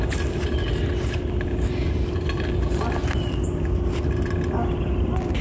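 A truck engine running steadily on the road, heard as a constant low hum with rumble, with a few faint clicks and rustles. Near the end the hum drops lower and the sound changes abruptly.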